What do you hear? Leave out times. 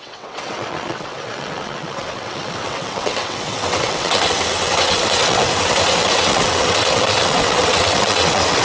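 A JR Shikoku 2700 series diesel limited express train approaches and passes close by.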